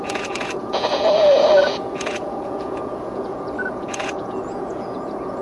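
Distant freight train on a trestle: a steady low rumble and hum. About half a second in comes a louder warbling sound lasting about a second, and a few faint clicks follow.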